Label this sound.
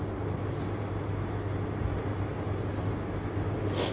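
ambient hum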